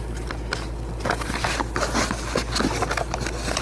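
A cardboard Beyblade box being handled: scattered light taps and clicks from fingers and the parts inside, busier near the end.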